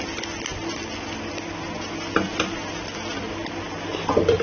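A potato pizza crust frying on a low flame in a nonstick pan, with a steady soft sizzle. A few faint taps come at about two and a half seconds, and a short louder rustle comes near the end.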